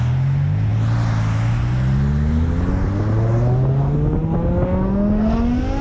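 Straight-piped BMW M6's V10 accelerating hard, heard from inside the cabin, its exhaust note climbing steadily in pitch through one long pull. The exhaust runs straight through with only the primary catalytic converters left.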